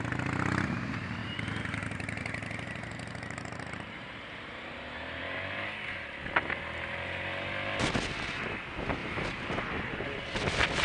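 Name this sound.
motorcycle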